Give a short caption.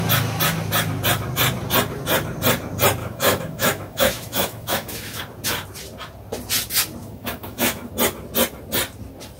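Scissors cutting through cloth.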